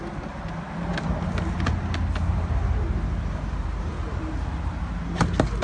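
Low steady engine rumble of a nearby motor vehicle, growing louder about half a second in, with a few faint clicks over it.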